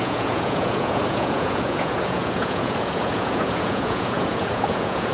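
Water running steadily in a small rock-lined stream.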